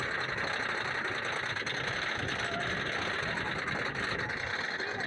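Lightning Racer wooden coaster train climbing its chain lift hill: a steady, rapid mechanical clatter of the lift chain and the ratcheting clicks of the anti-rollback dogs.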